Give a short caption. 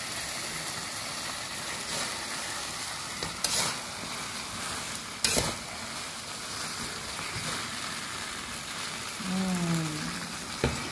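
Chicken pieces in sauce sizzling in a metal wok while a metal spatula stirs them.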